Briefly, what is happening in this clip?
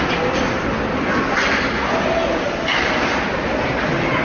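Ice hockey game sounds in an arena: indistinct voices calling out throughout, broken by several sharp knocks and thuds of pucks and sticks against the boards and glass.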